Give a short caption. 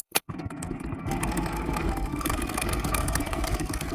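Electric sewing machine sewing a blanket stitch around appliqué edges.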